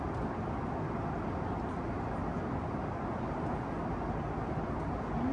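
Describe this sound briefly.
Steady roar of an airliner cabin in cruise flight: jet engine and airflow noise, even and unbroken, heaviest in the low end.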